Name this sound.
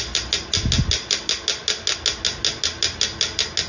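hammer tapping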